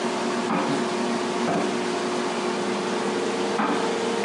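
A plastic spoon clicking against a plastic feeding cup three times, over a steady hum.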